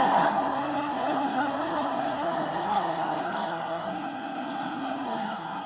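FutureBit Apollo ASIC miner's cooling fan spun up in eco mode: a steady whir with a hum of several steady tones, easing slightly quieter toward the end.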